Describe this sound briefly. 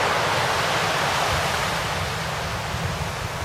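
Sea surf washing onto a shore.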